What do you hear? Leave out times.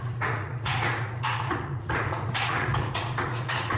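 Table tennis rally.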